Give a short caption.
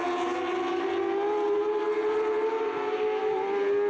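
Several Moto2 racing motorcycles with 600 cc Honda inline-four engines running hard past the track, their overlapping engine notes rising and falling gently as they go through the corners.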